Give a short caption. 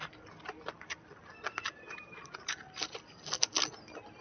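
Close-miked chewing and lip smacking: irregular wet clicks and smacks of a mouth eating food, picked up on a clip-on microphone.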